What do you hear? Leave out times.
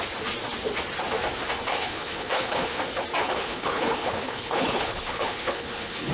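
Household background noise: scattered clicks and clatter over a faint steady hum.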